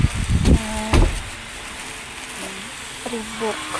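Handling noise on a phone microphone: a few dull thumps and rubbing in the first second or so, ending in a sharp click, as plastic-wrapped shirts are pushed through by hand. Afterwards a steady, lower background of faint voices.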